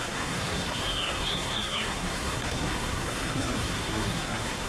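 Steady rain falling on leaves, with a short whistled bird call about a second in.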